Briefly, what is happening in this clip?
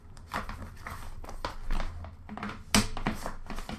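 Hands handling a cardboard box of hockey cards and clear plastic card cases. Irregular taps, clicks and light rustling as the box is handled and the cases are set down into a plastic bin.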